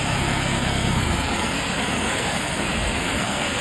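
Small creek rushing and cascading over rocks: a steady, even rush of water with a low rumble underneath.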